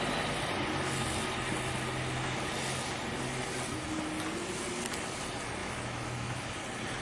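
Vehicle engines idling: a steady low hum that rises slightly in pitch about four seconds in, over a steady rushing noise.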